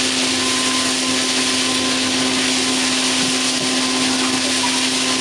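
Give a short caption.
Fried rice being stirred and tossed with a spatula in a hot nonstick wok: a steady frying hiss with soft scraping, over a steady low hum.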